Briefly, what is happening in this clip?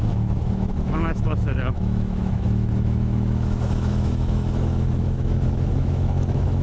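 A 2006 Ducati Monster 620's air-cooled L-twin engine running steadily at highway cruising speed, with wind noise on the microphone.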